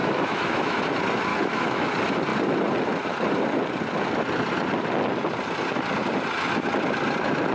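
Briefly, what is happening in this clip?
Massey Ferguson 265 tractor's four-cylinder diesel engine running steadily as the tractor moves slowly over gravel.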